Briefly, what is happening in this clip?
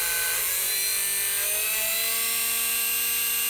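Small brushed DC electric motor from a children's ride-on car, running free on the bench at about 6 volts.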